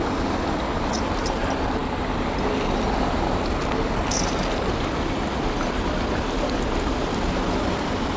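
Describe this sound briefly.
Hot oil sizzling steadily as stuffed kachoris deep-fry in a pan, with a couple of light clicks from a metal slotted spatula.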